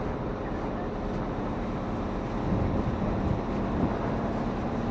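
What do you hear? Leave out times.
Motorized outrigger boat (bangka) under way: a steady engine drone under wind buffeting the microphone and water rushing past the hull and outrigger.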